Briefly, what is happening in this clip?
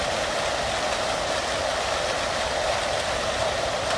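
Steady splashing of a fountain's water jets and falling-drop water display into a stone basin.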